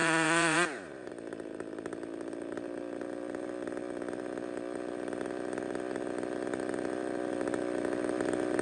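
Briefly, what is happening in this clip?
Husqvarna 372XP two-stroke chainsaw cutting into a large tree trunk at full throttle, its pitch wavering as the chain loads in the cut.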